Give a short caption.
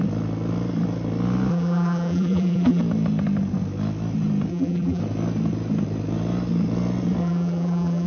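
Honda 250cc ATV engine running steadily at low revs.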